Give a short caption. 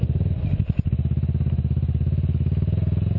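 Kawasaki Versys motorcycle engine heard from on the bike, running at low speed with the revs rising and falling.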